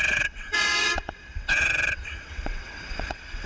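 Vehicle horns honking in street traffic: three short blasts within about two seconds, the middle one lower in pitch than the other two.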